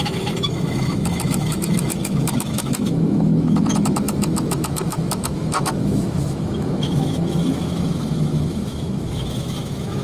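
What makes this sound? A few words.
screwdriver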